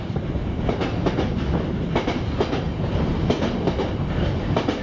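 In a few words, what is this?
freight train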